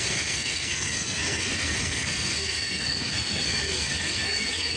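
Freight train's tank cars and covered hoppers rolling past, a steady rumble and rattle of steel wheels on the rails. A thin, high wheel squeal rides on top from about halfway in, for a couple of seconds.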